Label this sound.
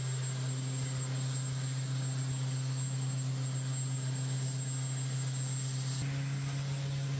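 engine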